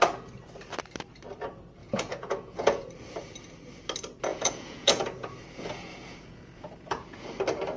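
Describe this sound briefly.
Metal tools clicking and clinking against pipe fittings as compression nuts on service valves are tightened onto copper pipes with grips and a spanner, squeezing the olives to make the joints. Irregular short clicks and knocks, with scrapes between them.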